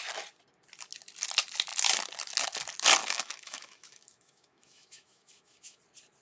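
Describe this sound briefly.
Foil trading-card pack wrappers being torn open and crinkled in several loud bursts, with soft ticks of the cards being handled in between.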